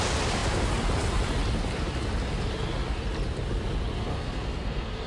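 Wildebeest herd stampeding away from the water's edge: a sudden rush of hooves on dry, dusty ground that starts at once and slowly fades.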